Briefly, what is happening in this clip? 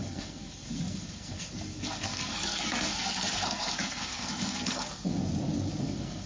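Distant artillery fire heard as a low, ongoing rumble.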